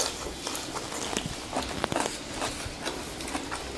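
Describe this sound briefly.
Close-miked eating sounds: chewing and biting through mouthfuls of vegetables, omelette and rice, with irregular small clicks and smacks, over a faint steady low hum.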